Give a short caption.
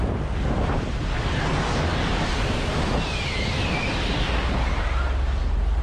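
Wind buffeting the microphone, with water rushing along the hulls and a steady low rumble underneath.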